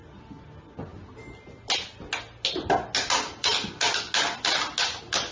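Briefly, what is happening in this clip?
Toddler hitting a toy drum kit with drumsticks.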